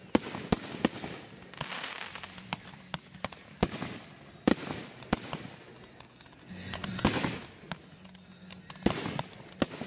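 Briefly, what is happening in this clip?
Aerial fireworks going off in a rapid, irregular series.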